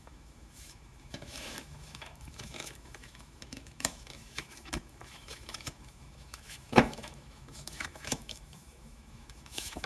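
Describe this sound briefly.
A deck of oracle cards being shuffled.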